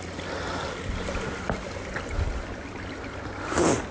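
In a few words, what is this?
ambience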